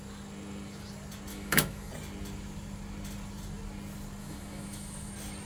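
Samsung ecobubble front-loading washing machine in its wash cycle, its drum motor humming steadily as the drum tumbles sudsy laundry. A single sharp knock comes about one and a half seconds in, with a few faint clicks around it.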